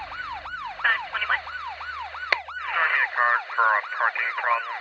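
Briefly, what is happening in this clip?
Emergency-vehicle siren in a fast yelp.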